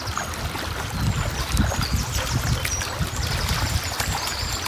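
Shallow river water trickling and splashing around wading feet over stones, with the short high chirps of small birds throughout.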